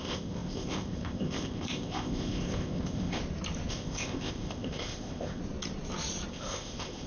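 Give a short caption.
A person chewing a mouthful of rice and fish curry close to the microphone, eating by hand, with many short scattered wet clicks.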